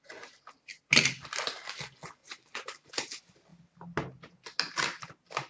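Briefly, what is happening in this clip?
Upper Deck Artifacts hockey card packs being torn open and the cards handled: irregular crinkling and tearing of pack wrappers and rustling of cards, in uneven stretches.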